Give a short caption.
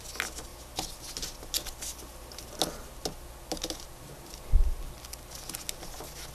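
Small plastic toy playset pieces being handled and set down on a tabletop: scattered light clicks and taps, with a couple of sharper clacks and a few soft low thumps.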